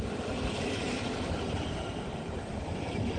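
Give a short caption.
Passenger coaches of an intercity train rolling past at a platform, a dense steady rumble with occasional sharp wheel clicks.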